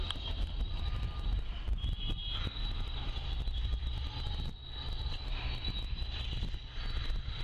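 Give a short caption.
Crushing and screening plant machinery running steadily.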